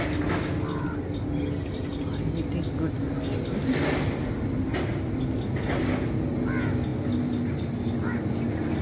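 Steady low outdoor background hum with a few faint bird calls, one about half a second in and another near the end.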